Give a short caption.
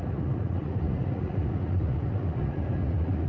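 Steady road and engine noise of a moving car heard from inside the cabin: a constant low rumble of tyres on asphalt.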